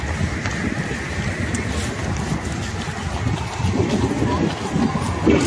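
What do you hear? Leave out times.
Outdoor street ambience recorded while walking.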